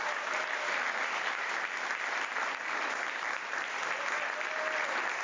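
Concert audience applauding, a steady dense clapping.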